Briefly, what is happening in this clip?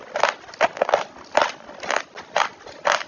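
Close-miked ASMR eating mouth sounds.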